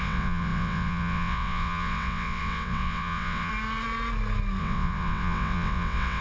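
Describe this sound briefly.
KZ2 shifter kart's 125 cc two-stroke engine racing hard, heard loud up close.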